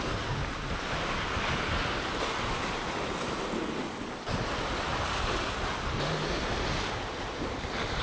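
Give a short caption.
Sea waves washing against a rocky shore, with wind rumbling on the microphone.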